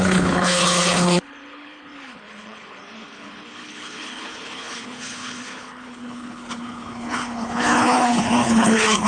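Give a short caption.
Rally cars driven flat out on a gravel stage, in three separate passes that break off abruptly. Each engine grows louder as the car approaches and drops in pitch as it goes by.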